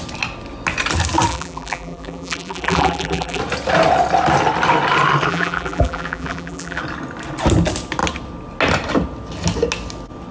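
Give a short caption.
Water poured into a glass jar.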